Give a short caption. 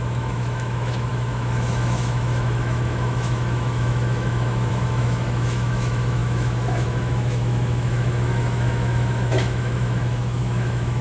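Steady low machine hum of kitchen equipment.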